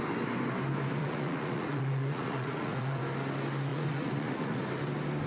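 Electric tram-train moving along the station tracks: a steady low electric hum over even rolling noise.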